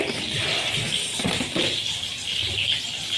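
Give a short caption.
Stone mortar and pestle: a few scattered clicks as raw shallots and garlic go into the mortar.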